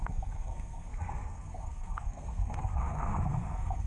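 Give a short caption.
Muffled underwater sound picked up by an action camera held below the surface: a steady low rumble of moving water with scattered clicks and crackles.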